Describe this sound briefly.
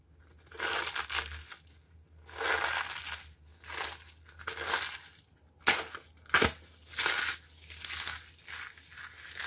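Hands crushing and crumbling handfuls of dry soap shavings, curls and flakes, giving repeated crackling crunches.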